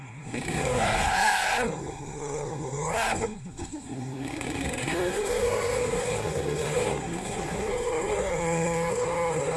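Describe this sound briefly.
FPV quadcopter on a 3S battery, its brushless motors and propellers whining through the onboard camera's microphone.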